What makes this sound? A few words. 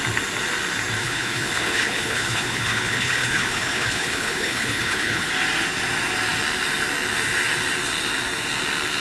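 dental laser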